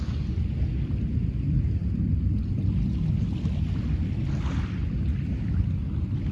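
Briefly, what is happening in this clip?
Steady low wind noise on the microphone.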